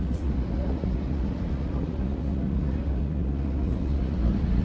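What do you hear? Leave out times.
Scania OmniCity single-deck bus heard from inside the passenger saloon.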